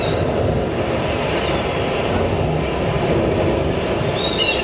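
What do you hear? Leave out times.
A loud, dense rushing rumble with no clear tone, part of the show's soundtrack over the loudspeakers.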